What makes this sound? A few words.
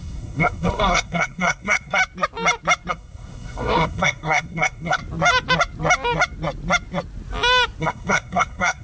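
goose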